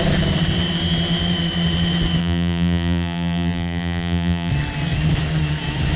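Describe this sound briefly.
A model airplane's motor runs at a steady pitch.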